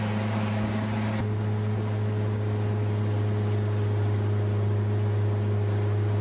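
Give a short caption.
Motorboat engine running at a steady drone with a strong low hum, over the rush of the boat's wake and spray. The tone of the drone shifts abruptly a few times.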